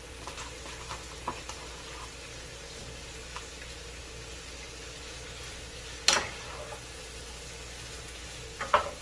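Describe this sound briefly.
Sliced bell peppers and onions frying with a steady sizzle in a sauté pan as a wooden spoon stirs them, with a handful of sharp knocks of the spoon against the pan.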